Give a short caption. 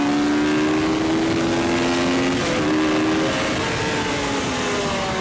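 Onboard sound of a sport motorcycle's engine at speed on a race track: the engine note climbs under acceleration and drops off repeatedly, with short breaks at the gear changes, over a steady rush of wind.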